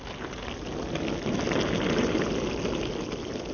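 Fermenting red grape must fizzing and crackling as carbon dioxide bubbles rise and burst at the surface, the sign of active fermentation. It swells to its loudest about halfway through, then eases off.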